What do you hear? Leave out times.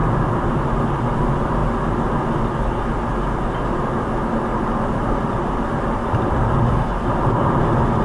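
Steady road and engine noise of a car driving, heard from inside the cabin.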